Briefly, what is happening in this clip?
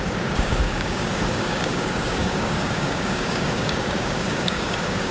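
River water rushing over rocks in a steady wash of noise, with a low rumble of wind on the microphone.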